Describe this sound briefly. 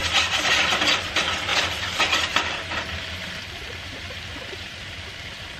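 Chicken breasts sizzling steadily as they sear in oil in a frying pan.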